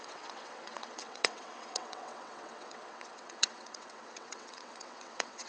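Fire in a fire pit, burning logs and a cardboard carton, crackling faintly with scattered sharp pops, the strongest about a second in, near the middle and shortly before the end.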